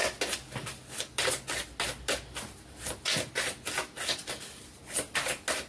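Oracle cards being shuffled by hand: an irregular run of soft card flicks and clicks, a few a second, thinning out for a moment about four seconds in.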